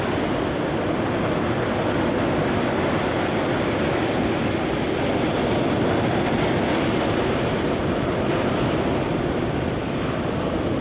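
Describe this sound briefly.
Ocean surf washing up a sandy beach: a continuous rushing wash of water.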